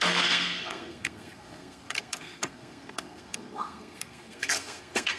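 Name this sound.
impact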